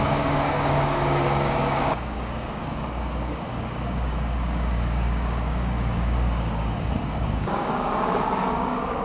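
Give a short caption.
Idling engines of emergency vehicles with a steady hum.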